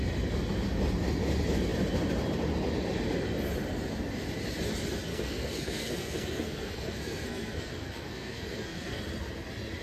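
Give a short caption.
Freight cars of a Norfolk Southern manifest train rolling past, steel wheels running on the rails.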